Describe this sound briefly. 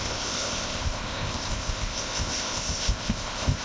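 Unbroken low rumbling and buffeting of air on the microphone, with no bird calls standing out.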